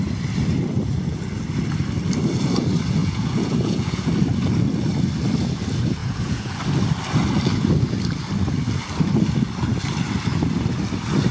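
Wind buffeting the microphone: a steady low rumble that gusts up and down.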